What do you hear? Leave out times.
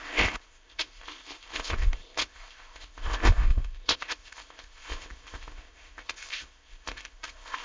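A hand tool chipping and scraping at a soft white rock wall, digging out a cave, with fragments crumbling and falling.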